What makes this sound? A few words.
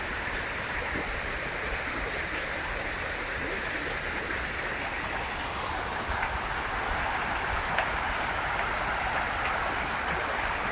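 waterfall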